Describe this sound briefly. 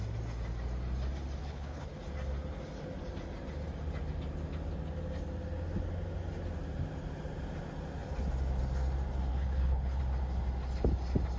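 Steam-hauled passenger train passing, former Commonwealth Railways NM-class locomotive NM25 at its head: a steady low rumble with carriage wheels clicking over rail joints.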